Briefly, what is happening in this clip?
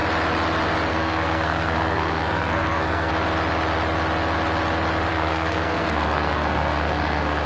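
Powered paraglider's paramotor engine and propeller running steadily at cruise.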